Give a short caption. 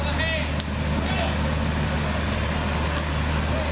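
Fire truck engine running steadily with a deep, even hum, with voices faintly in the background.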